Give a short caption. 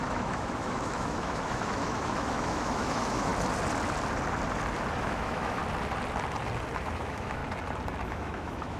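Road traffic on a multi-lane city road.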